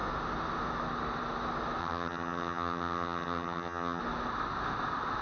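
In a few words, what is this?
engine room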